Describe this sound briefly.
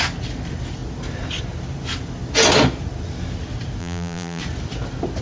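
Workshop handling noise at a wood-lamination glue-up: scattered small clicks and knocks of clamps and wood strips on a bending jig.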